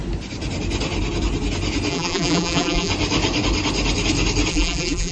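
Colored pencil rubbing across paper in shading strokes, faint.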